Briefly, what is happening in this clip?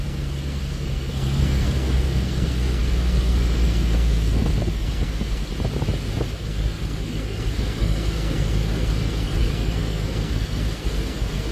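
Porsche GT4's flat-six engine heard from inside the car, a low rumble whose pitch shifts with the throttle.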